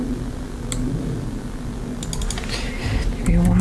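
A single click about a second in, then a quick run of a few computer keystrokes past the middle as a number is typed in.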